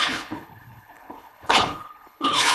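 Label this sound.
spatula and wok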